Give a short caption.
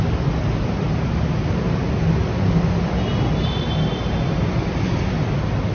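Steady low rumble of road traffic, with a few faint, brief high-pitched tones scattered through it.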